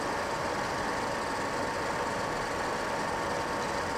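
Steady low background hiss with a faint hum: the recording's noise floor, with no distinct event.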